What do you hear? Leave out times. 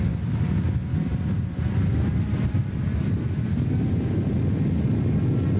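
Small brushed DC motor driving a propeller, run through a joystick-controlled Arduino and homemade ESC.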